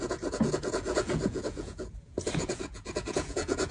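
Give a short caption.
Coloured pencil scribbling on paper in fast back-and-forth strokes as leaves are shaded in, with a few short pauses.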